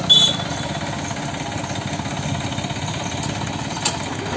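Massey Ferguson 7250 tractor's three-cylinder diesel engine idling steadily, with a brief click just after the start and a sharp knock near the end.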